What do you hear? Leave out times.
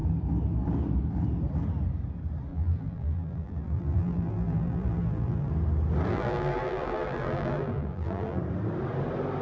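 Two monster trucks' supercharged V8 engines racing around the circuit at full throttle, the engine note rising and falling with the throttle.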